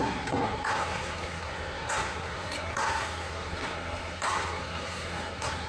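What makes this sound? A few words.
spoon and bowl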